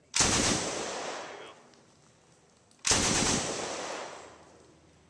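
An M60 7.62 mm machine gun on its bipod firing two short bursts of automatic fire, about three seconds apart, each one dying away quickly after it stops.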